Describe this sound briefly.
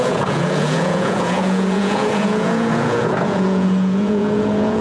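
Drag cars' engines accelerating hard down the strip, the pitch climbing and dropping back with each gear change.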